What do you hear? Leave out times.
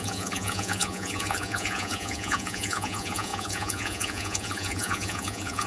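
Aquarium water trickling and dripping steadily over a low, even hum.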